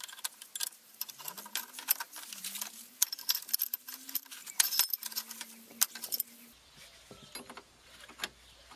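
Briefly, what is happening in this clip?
Metal hand tools clinking and clicking against the tie rod end and steering rod of a car.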